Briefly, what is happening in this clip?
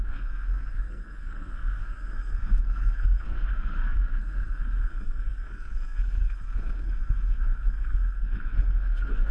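Wind buffeting the microphone of a helmet-mounted GoPro as a downhill mountain bike rides fast over a gravel track, with the rumble of tyres on loose stones, frequent knocks and rattles from bumps, and a steady high buzz.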